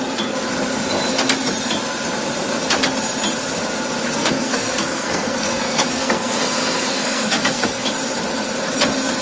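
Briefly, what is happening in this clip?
An overhauled Baader 187 fish-filleting machine running steadily.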